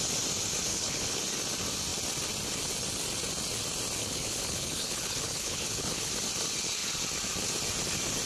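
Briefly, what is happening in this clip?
Band sawmill blade sawing steadily through a teak log, with two brief dips in the sound.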